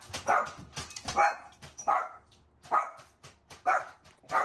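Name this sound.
dog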